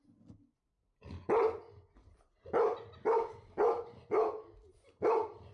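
French bulldog barking excitedly at a balloon being waved at it: one bark about one and a half seconds in, then a quick run of six more, about two a second.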